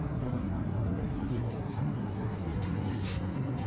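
Steady low outdoor rumble, with a quick run of high, thin bird chirps about three seconds in.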